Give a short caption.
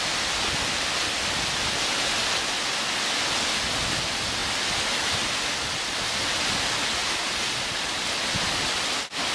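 Small waterfall tumbling over rocks into a stream: a steady rush of whitewater.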